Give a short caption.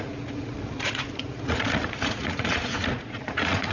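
Kitchen handling sounds while a slow cooker is filled: the plastic slow-cooker liner crinkling and rustling, with light clinks and knocks of a can and utensils against the pot.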